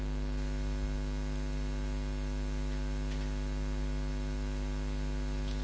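Steady electrical mains hum in the recording, a constant low buzz with many evenly spaced overtones.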